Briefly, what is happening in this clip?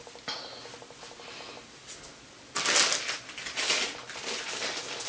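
Table noises from eating.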